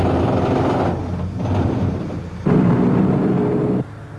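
Refuse truck tipping its load of rubbish out of its raised rear body: engine running under a loud, noisy rush of the load sliding out. A little after halfway the sound swells again with a steady engine hum, then drops to a quieter background about four seconds in.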